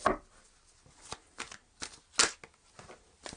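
Tarot cards handled by hand as the deck is shuffled and a card is drawn: a string of separate crisp clicks and snaps of card on card, irregularly spaced, the loudest about two seconds in.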